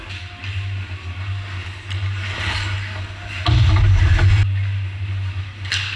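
Ice hockey play over a steady low hum: skates carving and scraping the ice, then a sharp, heavy thud against the rink boards about three and a half seconds in, the loudest sound.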